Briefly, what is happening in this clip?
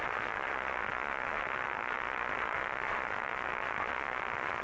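Audience applauding steadily, a dense even clapping right after the final orchestral chord of the aria.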